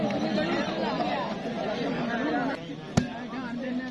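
Overlapping chatter of players and spectators, then a single sharp smack about three seconds in: a hand striking the volleyball on the serve.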